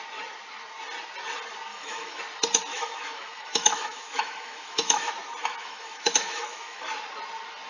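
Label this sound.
computer keyboard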